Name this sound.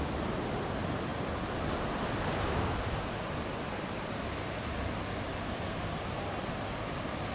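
ocean waves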